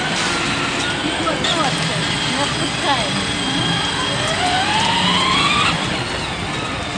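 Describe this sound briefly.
Children's battery-powered ride-on toy jeeps driving, their small electric motors whining, under a steady background of indistinct children's and adults' voices.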